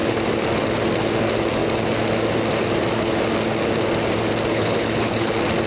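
Gyrocopter in cruise flight: its engine and propeller drone steadily, with air rushing over the microphone.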